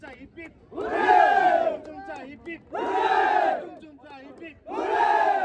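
A group of many voices shouting a cheer in unison three times, each shout about a second long and about two seconds apart, with quieter scattered voices in between: a winning team's celebration cheer at a trophy presentation.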